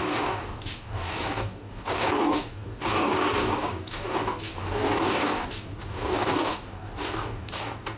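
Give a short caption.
Hand trigger spray bottle squeezed over and over, each pull giving a short hiss of spray onto a plastic hard hat.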